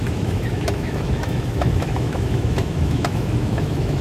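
A hen pecking at a feed dish in a wire cage: irregular sharp taps over a low steady rumble.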